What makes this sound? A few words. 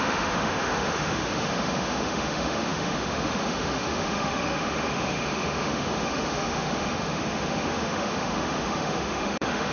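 jet engine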